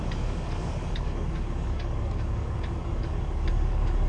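Kenworth T680's diesel engine running low and steady at backing speed, getting a little louder near the end, with a steady clicking about twice a second from the cab's flasher relay.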